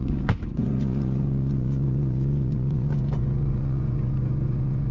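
Steady low engine hum from the gigging boat. A sharp knock about half a second in, and a few light clicks around three seconds.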